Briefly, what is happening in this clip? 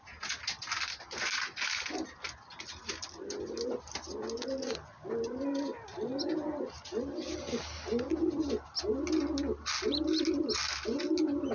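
Pigeon cooing.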